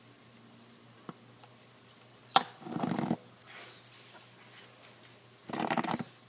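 Young bat in a plastic tub making two short raspy bursts about three seconds apart, the first just after a sharp click.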